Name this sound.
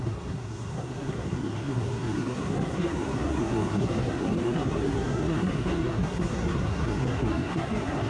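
train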